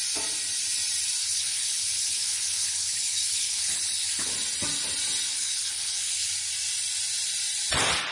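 Compressed air hissing steadily into a new truck tire in a tire inflation cage through an inflation hose. A few faint clicks come through over it. Near the end the hiss surges louder for a moment, then dies away.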